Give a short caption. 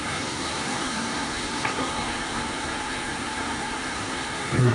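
Six-nozzle filling machine for 25-litre jerrycans running with a steady hum.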